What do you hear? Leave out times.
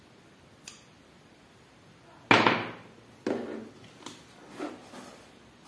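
Cardboard shipping box handled on a tabletop.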